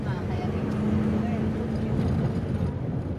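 Engine and road noise of a moving vehicle: a steady low drone with a held engine hum, and faint voices in the background.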